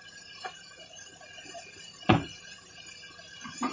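Steel ladle clinking against the metal pressure cooker while chickpeas are stirred into the masala: small scattered clicks and one sharp clink about two seconds in, over a faint hiss. A rush of noise builds near the end.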